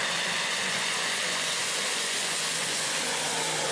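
Off-road 4x4's engine running steadily under load as it crawls over loose rock, a constant drone with a hiss over it; the engine note drops slightly about three seconds in.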